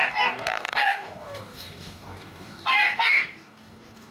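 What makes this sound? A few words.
puppy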